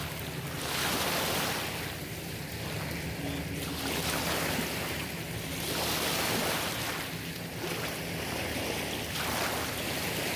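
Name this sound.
lake waves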